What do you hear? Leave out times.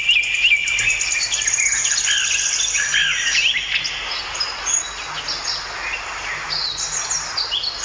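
Many small birds chirping and singing, with short overlapping high calls and quick glides that run on without a break.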